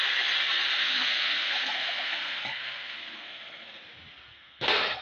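Continuous harsh rattle of a power chipping hammer breaking up old floor tile and mortar, fading away over about four seconds. One short, loud burst of noise comes near the end.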